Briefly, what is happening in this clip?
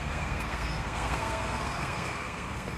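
City street traffic: a steady rumble of passing cars and engines.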